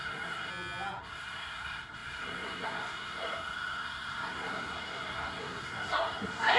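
A steady electrical buzz with many even overtones under a faint talking voice, then, near the end, a group of women's voices calling out loudly together, the loudest thing here, as the team bows in a huddle.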